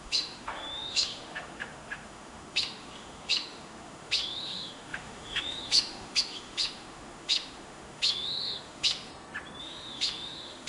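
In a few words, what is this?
songbird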